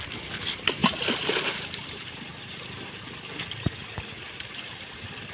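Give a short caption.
Splashes in a canal's still water as things are thrown in.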